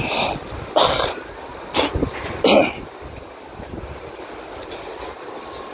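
A person coughing four times in quick succession over about three seconds, over a steady background hiss.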